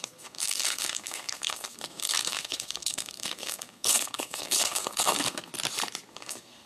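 Plastic trading-card pack wrapper being torn and crumpled by hand, crinkling in three long spells with short breaks between them.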